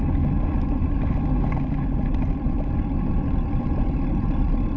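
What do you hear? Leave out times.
Steady low rumble of wind buffeting an action camera's microphone while cycling, with bicycle tyres rolling over a gravel path and scattered small knocks from bumps.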